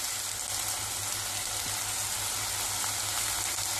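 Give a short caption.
Prawns sizzling as they fry in oil in a pan, with occasional sharp taps and scrapes of a spatula as they are stirred with chilli powder and spices.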